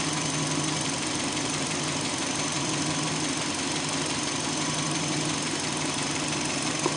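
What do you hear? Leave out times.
2005 Hyundai Elantra's four-cylinder engine idling steadily.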